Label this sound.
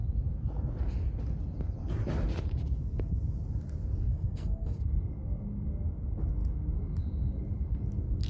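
hiss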